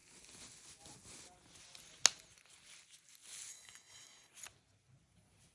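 Hands working an AirPods Pro charging case out of its old protective case: faint rubbing and fiddling, with one sharp click about two seconds in and a lighter click later.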